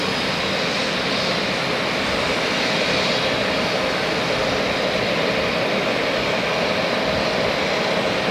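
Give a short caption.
BAe 146-200 jet airliner running on the ground: a steady whine and rush of turbine noise, with a few constant tones over it.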